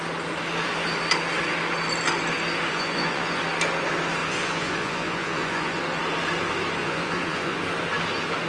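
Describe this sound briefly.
Construction-site din.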